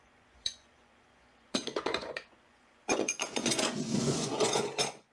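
Antique steel wrenches clinking and clattering against one another as they are set down and picked out of a pile: a single click, a short clatter about two seconds in, then a long run of metal-on-metal clinking.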